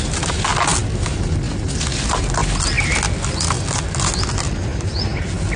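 Dry sand-cement chunks crumbling in the hands, with an irregular run of gritty crackles as pieces break off and sand trickles into a plastic bucket.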